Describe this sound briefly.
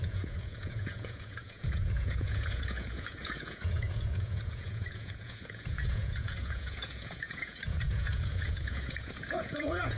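Soldiers' footsteps rustling through tall grass and brush.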